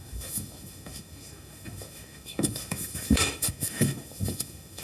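A few scattered knocks and taps from a person shifting on a hard floor while handling a cloth doll, with one sharp click about three and a half seconds in. The first couple of seconds are nearly quiet.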